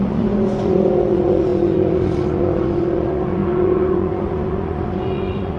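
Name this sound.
vehicle engine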